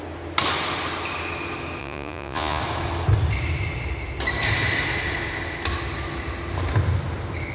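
Badminton rally: sharp cracks of rackets striking the shuttlecock about every one and a half to two seconds, each ringing briefly in the large hall. Two heavier thuds of players' footwork on the court come between hits.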